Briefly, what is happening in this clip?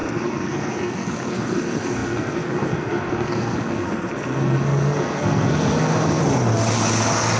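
Steady wind and road noise on a moving scooter, with passing cars swelling up and fading away.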